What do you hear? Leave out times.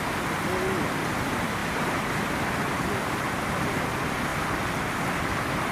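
Strong wind blowing, a steady rushing noise with no distinct events.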